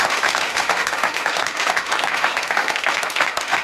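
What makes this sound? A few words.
applause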